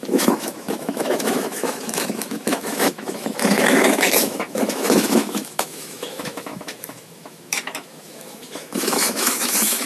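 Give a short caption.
Cardboard shipping box being opened by hand: scissors cutting along the packing tape and the cardboard flaps scraping and rustling as they are pulled open, in irregular bursts with sharp louder scrapes.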